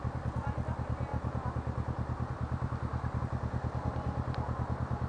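Kawasaki ER-6n's parallel-twin engine idling steadily, a fast even low pulse with no revving.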